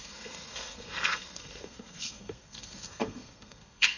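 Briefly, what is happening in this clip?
Metal tools and car parts clinking and scraping in irregular bursts.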